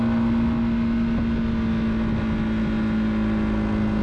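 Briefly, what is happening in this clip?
Car engine running while driving, with road and tyre noise.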